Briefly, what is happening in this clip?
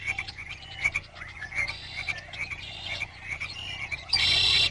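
A dense chorus of calling animals: rapid, repeated chirps and trills overlapping throughout.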